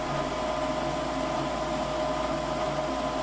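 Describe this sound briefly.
High-efficiency gas furnace's draft inducer motor running with a steady whine.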